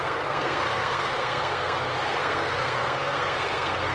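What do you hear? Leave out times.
V/Line N class diesel-electric locomotive N466, with further diesels behind it, approaching under power: a loud, steady engine drone that grows a little louder as it nears.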